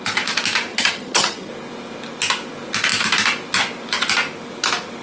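Keys clicking on a computer keyboard, in a few quick bursts and single strokes, as a login name is typed in at a dial-up login prompt.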